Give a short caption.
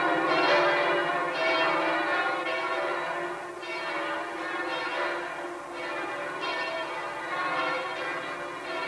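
Church bells pealing.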